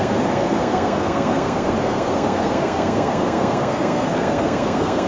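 Whitewater rapids rushing in a steady, unbroken roar of water.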